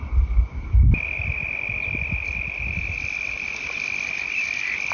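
An insect trills steadily on a single high pitch, starting about half a second in and continuing without a break. A brief low thump comes just before the trill starts.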